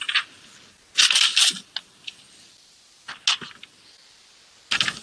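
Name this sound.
clicks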